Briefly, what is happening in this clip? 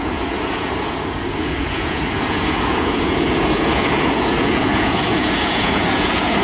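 Boeing 737 jet engines: a 737 climbing out after takeoff.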